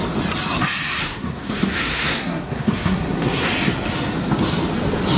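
'Brighton Terrier' 0-6-0 tank steam locomotive moving slowly, with loud puffs of exhaust steam every second or two over a low rumble of the engine and wheels.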